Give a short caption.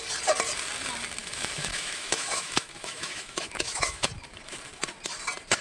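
Metal spatula stirring and scraping ground helencha (buffalo spinach) paste frying in oil in a metal wok, with a steady sizzle.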